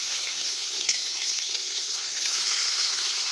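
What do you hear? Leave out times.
Chopped onions sizzling and crackling in hot oil in a pan, a steady frying hiss, with a spatula stirring them now and then.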